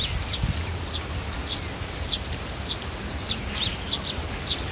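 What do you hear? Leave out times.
Rural field ambience.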